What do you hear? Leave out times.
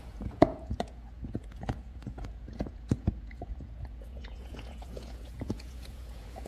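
Yellow Labrador retriever chewing a red rubber chew toy.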